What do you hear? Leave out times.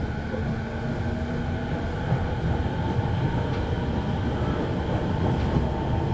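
Inside the motor car of a JR East 209 series (2100 subseries) electric train accelerating away from a station stop. The inverter and traction motors whine in several pitches that glide steadily upward, while the rumble of wheels on rails grows louder as the train gathers speed.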